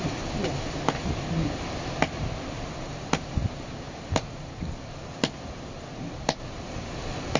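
Sharp knocks about once a second, evenly spaced, over a steady rushing noise.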